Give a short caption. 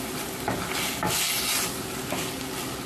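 A utensil stirring chicken keema in a stainless steel pot, scraping and knocking against the metal over the steady sizzle of frying.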